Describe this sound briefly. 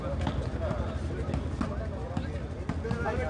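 A volleyball struck by players' hands during a rally, heard as a series of sharp slaps at irregular intervals.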